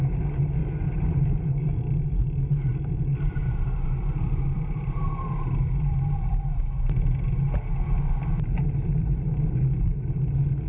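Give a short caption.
Steady low rumble of wind and road vibration on a bicycle-mounted camera riding through city traffic.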